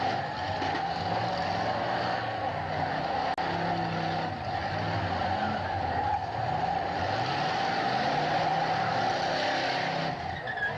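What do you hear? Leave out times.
Several demolition-derby cars' V8-era engines revving hard and overlapping, rising and falling, under a continuous high squeal from wheels spinning.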